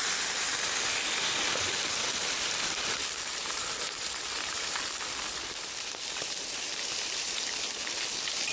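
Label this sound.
frying fish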